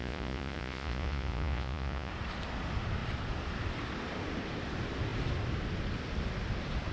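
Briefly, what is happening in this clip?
Steady wash of ocean surf with wind buffeting the microphone in a low, continuous rumble.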